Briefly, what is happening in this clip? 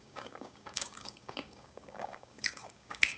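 A person chewing and biting a mouthful of food close to the microphone: bursts of crunching and many short mouth clicks.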